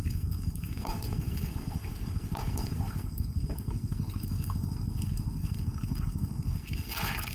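Water dripping and sloshing as a mesh fish trap full of small fish is lifted out of shallow field water and handled. Three sharp clicks come about a second and two and a half seconds in, and a short splash follows near the end.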